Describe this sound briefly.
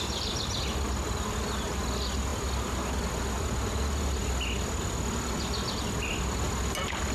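Outdoor ambience: a steady high-pitched insect buzz with a few short chirps scattered through it, over a low rumble.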